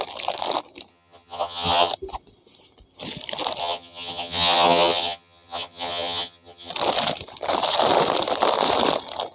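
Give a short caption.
Clear plastic packets around suits crinkling as they are handled and shifted, in several bursts with short gaps between them.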